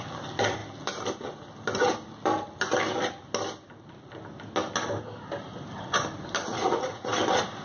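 Metal spatula scraping and knocking against a metal kadai as tomatoes and masala are stirred and fried, in irregular strokes about once or twice a second.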